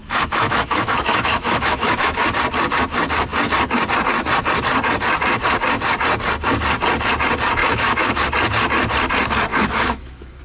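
Handsaw cutting through a wooden plank in quick, even back-and-forth strokes. The sawing stops about ten seconds in.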